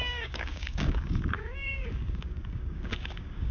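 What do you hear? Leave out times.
Orange tabby cat meowing over and over as it follows someone.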